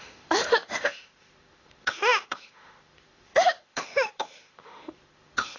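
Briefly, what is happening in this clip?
A 10-month-old baby laughing in repeated bouts, with short coughs from another person between them. The coughing is what sets off the baby's laughter.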